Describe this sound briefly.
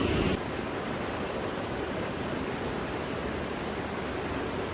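Mountain stream rushing over rock ledges and small cascades: a steady, even rush of water.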